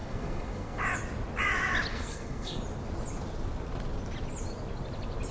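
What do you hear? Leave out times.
Crows cawing.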